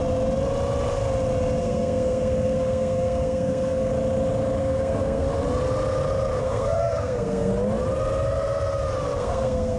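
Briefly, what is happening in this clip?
Quadcopter's electric motors and propellers whining in flight as a steady multi-tone hum.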